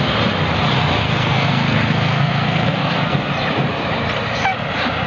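An engine running steadily at a constant speed, with a low, even hum.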